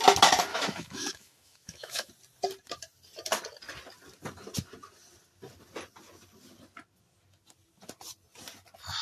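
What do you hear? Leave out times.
Red plastic party cups tapping and clicking as they are handled and set one by one on top of a cup pyramid, with rustling handling noise between the taps.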